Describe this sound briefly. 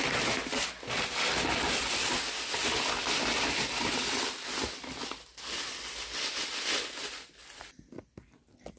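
Woven plastic rice sack crinkling and rustling as it is handled and Chinese potatoes (koorka) are tipped into it.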